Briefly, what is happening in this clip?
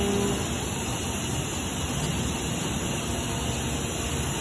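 Homag BMG 311 five-axis CNC router running.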